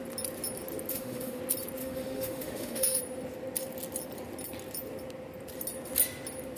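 Footsteps across a tiled floor with scattered light clicking and jingling, over a steady two-tone mechanical hum.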